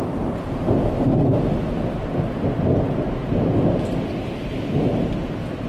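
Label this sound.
rumble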